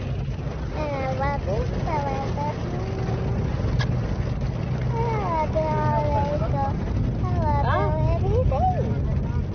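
Steady low rumble of a car heard from inside the cabin, with a child's voice making long, gliding wordless sounds three times over it.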